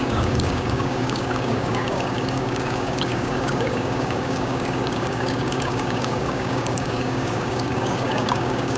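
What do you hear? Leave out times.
Steady running and trickling water from an aquarium's water flow, with a low steady hum and many small scattered pops and clicks.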